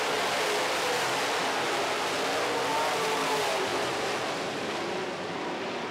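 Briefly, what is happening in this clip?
A field of dirt-track modified race cars running at speed, their V8 engines rising and falling in pitch as they work around the oval.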